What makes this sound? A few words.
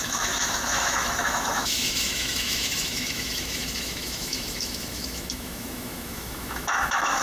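pouring liquid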